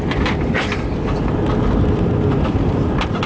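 Inside the cabin of an Airbus A320 with IAE V2500 engines, rolling on the ground after landing: a steady rumble and roar with one steady engine tone. Scattered sharp rattles and clicks run through it.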